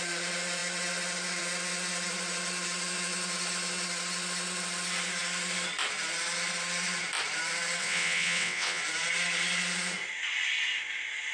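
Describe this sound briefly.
Small electric motor of a model railway turntable with a tank locomotive on it, whining. It starts in several short spurts, each rising in pitch as it spins up.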